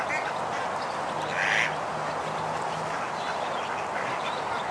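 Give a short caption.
Ducks quacking in scattered short calls over a steady hiss.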